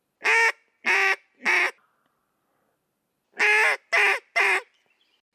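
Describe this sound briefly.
A duck call blown in the basic three-note cadence.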